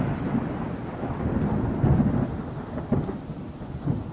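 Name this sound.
thunder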